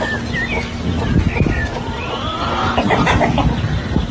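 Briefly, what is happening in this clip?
Rooster clucking quietly.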